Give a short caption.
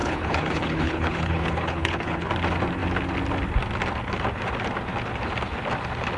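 Rain pattering steadily on a truck's windshield and roof, many small drop ticks over a soft hiss.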